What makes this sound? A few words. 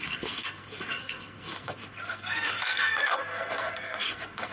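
rooster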